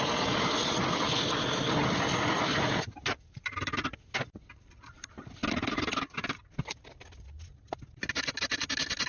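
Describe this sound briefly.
Oxy-acetylene torch flame hissing steadily while it heats steel bar clamped in a bench vise, in two long stretches broken by choppy pauses.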